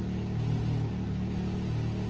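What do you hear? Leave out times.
Side-by-side UTV's engine idling with a steady low hum.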